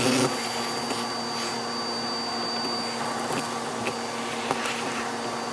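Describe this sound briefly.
Vacuum cleaner running steadily with a high whine, its hose and crevice tool sucking loose debris off a dust tray.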